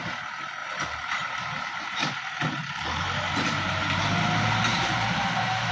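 Kubota M6240 tractor's diesel engine working as the tractor pushes soil with its front blade. It gets louder about two and a half seconds in, and a whining tone rises and then falls near the end.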